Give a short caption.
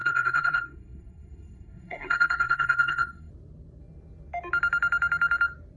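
Smartphone alarm going off.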